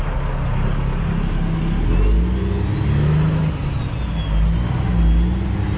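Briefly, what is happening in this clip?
Cummins ISX diesel engine of a Kenworth W900L heard from inside the cab, pulling away under load.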